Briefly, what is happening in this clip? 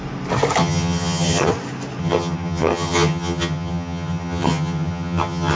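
Irregular clicks and knocks as plastic LED light strips, their cables, a cigarette-lighter plug and a small remote are handled and set down on a desk during unpacking.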